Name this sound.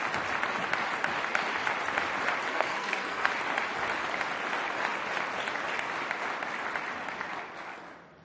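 audience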